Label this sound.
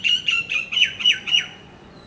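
bird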